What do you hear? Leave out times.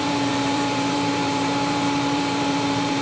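Steady hiss of a TIG arc during a root pass on carbon steel pipe, under a constant machine hum from the running welding equipment.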